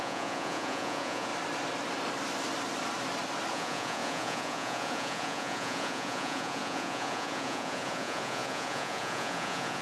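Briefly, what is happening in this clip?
Tractor-driven wheat thresher running steadily, its drum spun by a set of V-belts from the Al Ghazi tractor, together with the tractor's diesel engine running. A continuous, even mechanical drone with many steady tones, not changing through the stretch.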